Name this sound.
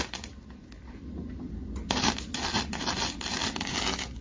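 welder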